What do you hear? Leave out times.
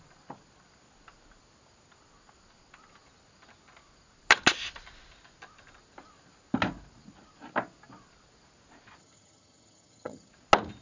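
Nails being driven into a wooden stud-wall frame.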